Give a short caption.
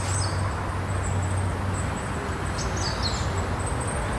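Outdoor nature ambience: high, thin bird chirps now and then over a steady low background noise.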